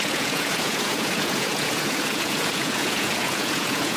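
Steady sound of running water at a swimming pool, an even rushing with no breaks.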